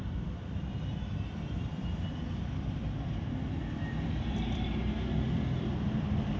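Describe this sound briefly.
A steady low rumble that slowly grows louder, with a faint higher whine above it.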